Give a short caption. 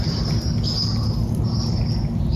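Birds chirping in high, rapid notes throughout.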